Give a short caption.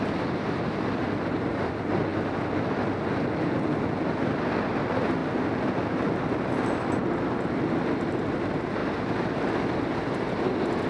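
Motorcycle engine running at a steady cruise, its drone mixed with wind rush on the microphone, holding an even level with no revving or gear changes.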